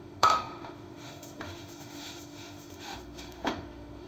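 Utensil knocking against a non-stick kadhai as whole cumin and black peppercorns are stirred while dry-roasting. One sharp knock with a short ring about half a second in, then a couple of lighter knocks, over a faint steady hum.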